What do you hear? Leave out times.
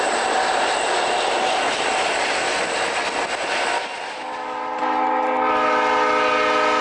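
EMD SD45-2 diesel locomotives, 20-cylinder two-stroke engines, passing close by with a steady rumble of engine and wheels.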